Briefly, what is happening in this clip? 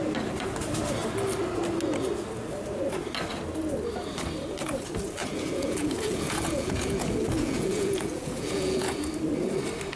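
Several magpie pigeons cooing continuously, their rising-and-falling coos overlapping one another, with scattered sharp clicks.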